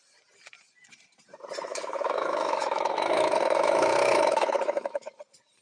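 Hand-cranked forge blower, its fan driven by a string belt from a bicycle-wheel pulley, whirring as it is spun up to blow air into the clay furnace. The sound swells for about three seconds, then dies away.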